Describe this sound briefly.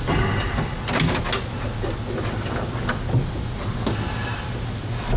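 Scattered light clicks and knocks of hands handling wiring and plastic dashboard parts under a car's dash.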